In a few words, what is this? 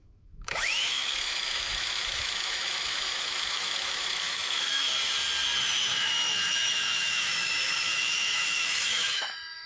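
circular saw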